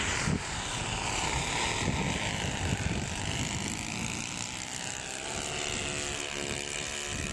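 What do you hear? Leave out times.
Twin engines of a Top Flite C-47 radio-control scale model in flight, running steadily. The engine note grows louder and sweeps and wavers in pitch as the plane makes a low pass and climbs away.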